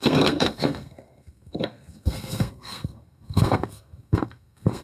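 Hard plastic clicks and knocks of a Beyblade top and its parts being handled on a tabletop: several separate taps, the loudest about three and a half seconds in.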